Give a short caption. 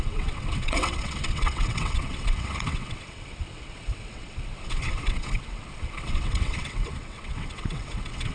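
Mountain bike rolling fast over a wet dirt trail with roots and rocks: a steady low rumble of the ride.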